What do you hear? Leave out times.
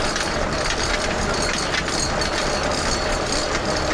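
Model T railcar under way on the rails: its four-cylinder engine running steadily, with irregular clicks and knocks from the wheels on the track.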